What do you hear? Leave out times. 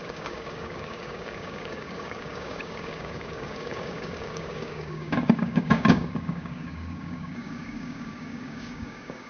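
Mooli gosht curry of radish and meat frying in an open pressure cooker, with a steady sizzle and a metal spoon now and then knocking and scraping against the pot as it is stirred.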